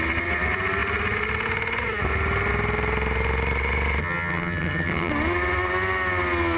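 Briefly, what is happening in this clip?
Suzuki GSX-R 600's inline-four engine running hard on track, heard from onboard with wind noise.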